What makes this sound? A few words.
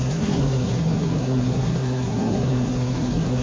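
motorcycle exhaust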